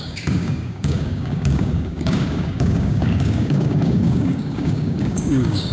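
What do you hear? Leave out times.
Basketball game sounds in an echoing gym: a ball bouncing on the hardwood court as it is dribbled, under indistinct shouts and chatter from players and spectators.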